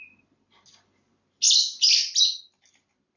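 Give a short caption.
Lovebirds chirping.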